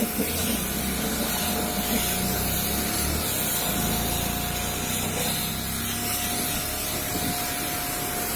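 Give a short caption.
Car-wash pressure washer spraying a jet of water against a car's wheel and body.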